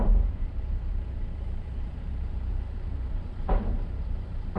an strassenabaustelle mittags, bauarbeiten, stimmen, verkehr und das heranfahren eines lkw's
soundmap nrw - social ambiences - sound in public spaces - in & outdoor nearfield recordings
mainzerstrasse-ubierring, 2 September, 17:31